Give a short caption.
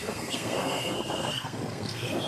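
Many motorcycles running together in a slow procession, with wind on the microphone.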